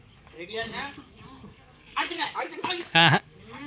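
Voices calling out from onlookers in short bursts, with one loud, sharp shout a little after three seconds in.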